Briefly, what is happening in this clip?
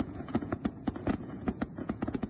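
Fireworks display.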